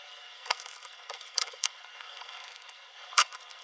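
A few sharp clicks and taps of small tools and parts being handled on a sewing machine under service, the loudest about three and a half seconds in.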